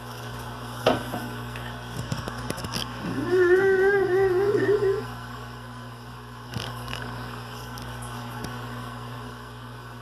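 A person hums one sustained, slightly wavering note for about two seconds, starting a little past three seconds in. A faint steady low background hum runs throughout, with a few soft handling clicks.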